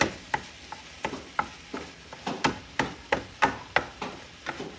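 A silicone spatula chopping and stirring ground beef in a nonstick skillet, knocking and scraping against the pan about three times a second.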